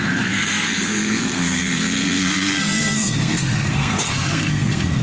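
Several motocross dirt bike engines revving hard as the bikes race past. Their overlapping engine notes rise and fall in pitch through the gears.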